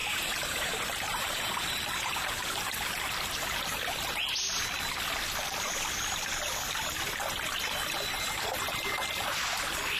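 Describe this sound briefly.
Steady sound of running water, like a trickling stream, with a few brief high-pitched sounds scattered through it.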